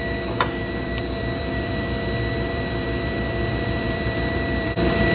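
Table saw running at speed with the blade spinning freely, not cutting: a steady motor and blade whine. There is a single click about half a second in, and a short dip near the end after which the running is louder.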